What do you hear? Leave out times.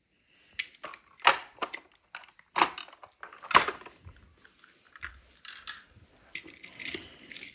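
Small plastic toys being handled and set down: irregular clicks, knocks and light clatter, with a few short quiet stretches in between.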